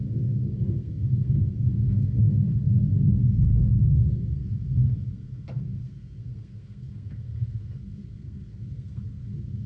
berlin, friedelstraße: backyard window - the city, the country & me: backyard window, thunderstorm
thunderstorm, rain, recorder inside of a double window
the city, the country & me: may 26, 2009
99 facets of rain